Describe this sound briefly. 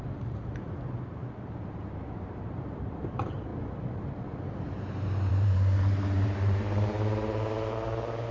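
Steady low road and engine rumble of a moving car.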